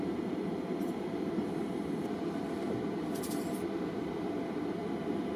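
Steady low hum of room noise, with a few faint, short clicks.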